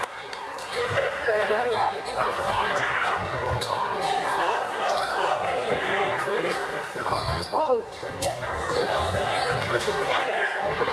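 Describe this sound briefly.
A basketball bouncing on a hardwood gym floor during play, with spectators' voices throughout in a large, echoing gym.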